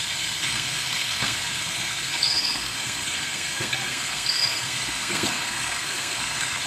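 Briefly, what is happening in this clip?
Chilli spice paste sizzling steadily in a wok as raw chicken wings are added to it.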